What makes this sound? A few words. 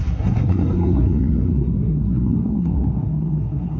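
car engine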